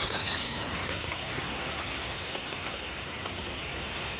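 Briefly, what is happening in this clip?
Light rain falling steadily.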